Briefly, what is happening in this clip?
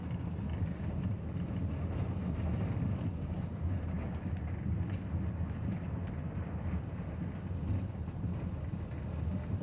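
Car driving over a cobblestone street, heard from inside the cabin: a steady low rumble of tyres and engine.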